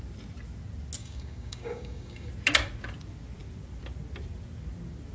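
Lid of a benchtop X-ray metal analyzer being closed and the machine being operated: a sharp cluster of clicks at the start, another loud click about two and a half seconds in, and scattered light ticks between and after.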